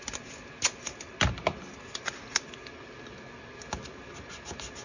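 Light, irregular clicks and taps from hands handling a stencil and pressing painter's tape down to fix it to a card on a cutting mat.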